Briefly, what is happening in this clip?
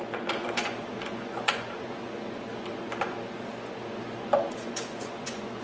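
Scattered clicks and knocks of hands working on a Stihl TS 350 cut-off saw while its spark plug is grounded out.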